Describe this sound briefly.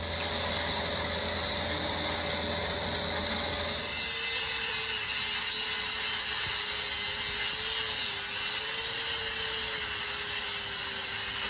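Electric shear wrench running on tension-control bolts, with a few sharp cracks as the bolt tips snap off; a steady low hum sits underneath.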